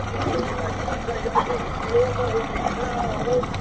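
Boat engine running with a steady low hum under wind and water noise, with faint voices now and then.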